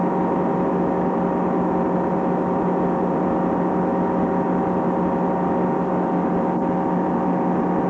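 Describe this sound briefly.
Twin Mercury outboard motors running steadily at constant throttle, a drone of several steady tones over wind and water noise.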